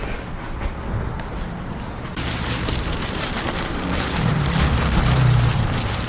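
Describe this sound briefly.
Crinkling and rustling handling noise with many small clicks and light knocks, typical of crepe preparation and wrapping.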